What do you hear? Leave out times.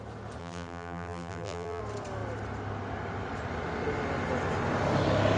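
A motorcycle approaches and passes close by.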